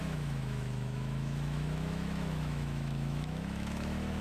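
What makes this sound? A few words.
UTV engine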